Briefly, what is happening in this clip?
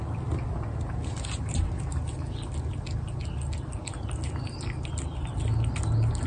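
Cat eating wet food from a plate, with small wet chewing and lapping clicks throughout.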